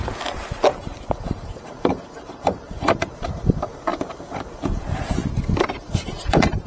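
Scattered clicks and light knocks from a screwdriver working the screws of an amber plastic roof marker-light lens, with one louder knock near the end.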